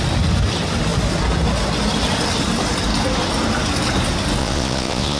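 Street ambience: a steady wash of city traffic noise with uneven low rumbling.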